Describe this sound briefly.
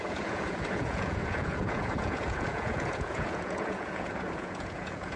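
Riding noise from an electric fat bike on a wet road: steady wind and road rumble, with the loose handlebar phone mount shaking from the vibration.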